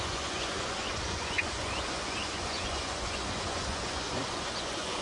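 Wind rumbling unevenly on the microphone over a steady outdoor hiss, with a few faint bird chirps about one and a half to two and a half seconds in.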